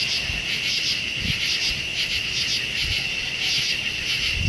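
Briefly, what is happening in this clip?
Night insect chorus of crickets and katydids.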